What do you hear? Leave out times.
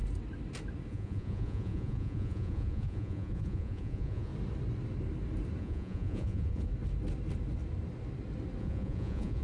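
Car interior noise while driving on an asphalt highway: a steady low rumble of tyres and engine.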